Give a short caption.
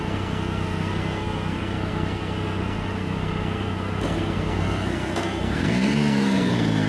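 2008 Triumph Speed Triple's inline-three engine idling steadily.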